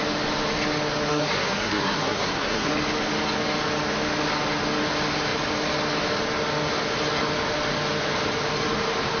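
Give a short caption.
New Holland self-propelled forage harvester running under load as it chops standing sweet corn: a loud, steady hum of several tones over the rush of crop going through the head.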